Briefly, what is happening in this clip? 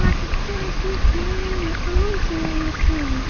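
Low rumbling water and handling noise around someone wading in a river.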